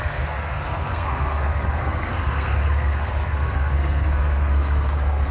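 Crickets trilling in a steady chorus, with a pulsing insect chirp repeating about three or four times a second above it, over a low steady rumble.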